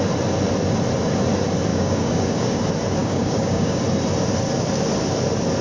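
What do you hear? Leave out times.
Single-engine light aircraft's piston engine and propeller, heard from inside the cockpit, running with a steady drone during the approach to landing.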